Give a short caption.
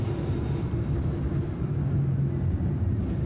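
Running noise heard inside a Siemens S70 light-rail streetcar moving along a street: a steady low rumble of the car's motors and wheels on the rails.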